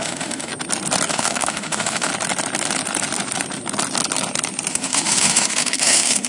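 Plastic packet crinkling and rustling as raw maize flour is poured from it into a steel bowl, with a hand rubbing and mixing the dry flour in the bowl near the end.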